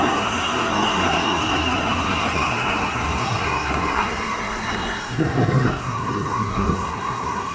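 Triumph Tiger 800 XRt's three-cylinder engine and riding noise heard from the rider's position, with a high whine that falls slowly in pitch for about seven seconds and then holds steady. A brief louder rumble comes about five seconds in.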